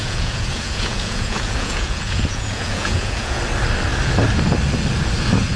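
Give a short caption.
Wind buffeting an action camera's microphone on a moving mountain bike, over a steady low rumble of tyres on the trail, with a few light knocks from the bike.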